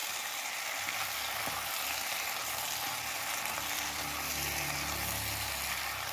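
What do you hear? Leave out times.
Macaroni and sliced beef frying in a pan, sizzling steadily while being stirred.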